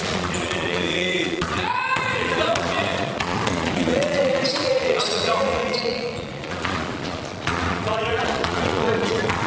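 A basketball being dribbled and bounced on a gym floor, each bounce a sharp knock that echoes in the large hall, over players shouting and calling out on the court.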